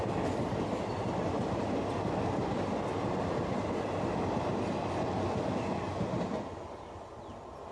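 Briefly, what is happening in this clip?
Electric-hauled express of ICF passenger coaches passing at speed, with the rush of wheels on rail and a steady clickety-clack over the rail joints.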